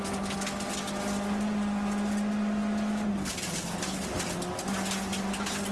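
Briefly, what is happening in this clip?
Nissan Primera group F rally car's engine held at high revs from inside the cabin, its pitch dipping briefly several times as the driver lifts and shifts. Gravel hisses and rattles against the underbody throughout.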